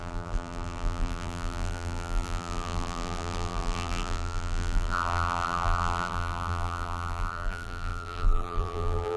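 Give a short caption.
Emergency vehicle siren wailing, its pitch sliding slowly up and down, over a low rumble of city traffic.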